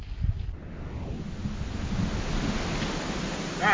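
Wind rumbling on the microphone, a steady low noise.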